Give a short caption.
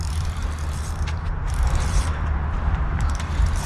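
A spinning reel works in several short spells while a hooked bass is fought, over a steady low rumble.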